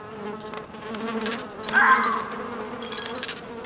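Steady low buzzing of flying insects in a woodland ambience, with a brief louder sound about halfway through.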